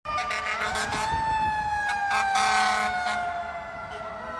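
Fire truck siren wailing: the pitch climbs over about a second, then falls slowly for several seconds, over street noise.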